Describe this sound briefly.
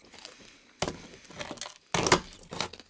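Chunks of carbonated ice knocking, cracking and scraping against each other and a wooden bowl as fingers rummage through them and lift one out.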